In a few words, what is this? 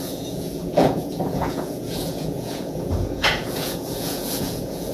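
knock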